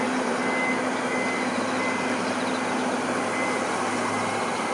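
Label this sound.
jet airliner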